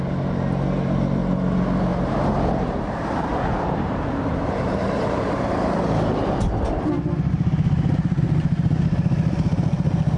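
Heavy trucks' diesel engines running as the trucks drive past close by one after another, with a deep pulsing engine note building in the second half. Near the end a truck's air horn starts a steady multi-tone blast.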